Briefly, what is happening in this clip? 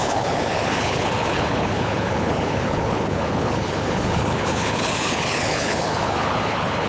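Traffic on a rain-soaked road.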